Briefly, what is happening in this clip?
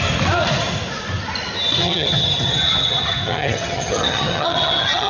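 A basketball being dribbled and bouncing on a hardwood gym floor during a game, among players' and spectators' voices calling out.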